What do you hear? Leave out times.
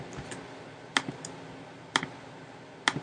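Computer keyboard typing: irregular key clicks.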